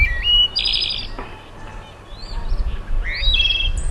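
Songbirds singing: a series of short chirps and whistled notes, some rising and falling, over a low rumble.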